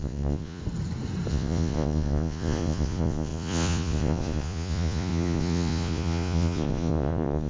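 ATV engine running hard and revving as it climbs a rocky dirt course, with a rising rev about five seconds in.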